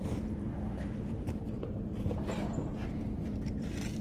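A steady low hum with a few faint knocks and scuffs as a tractor wheel and tyre is handled on a concrete floor and a tape measure is hooked on its steel rim.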